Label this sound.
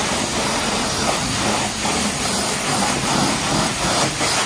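pressure washer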